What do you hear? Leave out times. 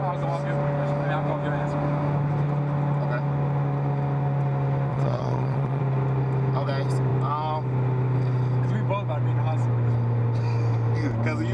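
Car engine and road noise heard inside the cabin while driving.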